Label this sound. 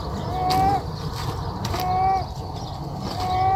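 animal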